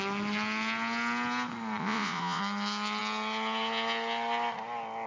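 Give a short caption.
Rally hatchbacks at speed on a tarmac special stage, their engines running hard.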